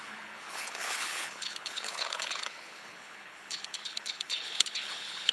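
Hands picking up and turning a graphics card: a brief scrape, then irregular runs of small clicks and rattles from its plastic shroud and metal parts, with two sharper clicks near the end.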